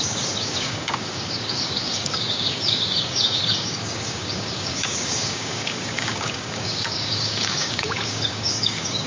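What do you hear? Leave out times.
Water sloshing and trickling off a kayak paddle, with scattered sharp knocks and clicks. Birds chirp in short high trills several times in the background.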